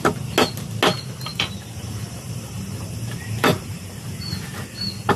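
Cleaver chopping dried fish on a thick round wooden chopping block: irregular sharp chops, three loud ones and a few lighter ones.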